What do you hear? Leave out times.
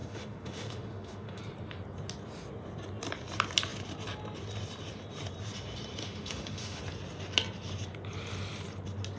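Origami paper being folded and creased by hand: scattered crinkles, rustles and scratches of paper against a wooden tabletop, over a steady low hum.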